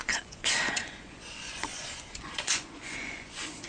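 Snap-off craft knife drawn along a metal ruler, slicing through a strip of paper card on a cutting mat: a short faint scrape, then a sharp tap a little after halfway through.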